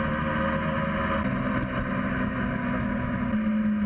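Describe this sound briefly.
Motorcycle engine running while riding along a road, steady for long stretches.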